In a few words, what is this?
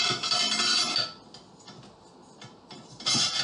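aluminium extrusion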